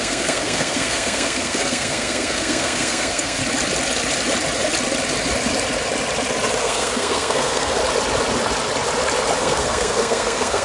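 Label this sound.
stream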